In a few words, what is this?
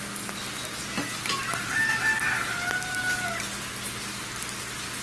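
animal call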